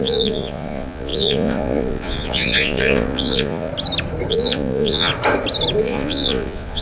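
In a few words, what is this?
budgerigar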